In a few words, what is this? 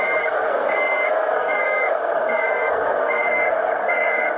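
reversing beeper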